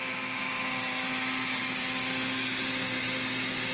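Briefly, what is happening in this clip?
Arno Power Max 1400 W blender running steadily, its motor whining as the blade churns a thick cake batter of tangerine, eggs, oil and sugar.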